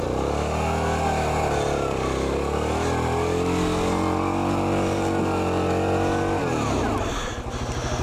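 Yamaha Grizzly 700 ATV's single-cylinder engine revved hard and held high in low range for about seven seconds as it tries to pull through deep mud with its tyres packed with mud. About six and a half seconds in it drops back to idle.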